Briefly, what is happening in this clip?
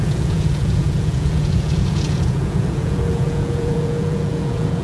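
Automatic car wash heard from inside the car's cabin: water and soapy foam spraying and streaming over the windshield, with a steady low hum underneath.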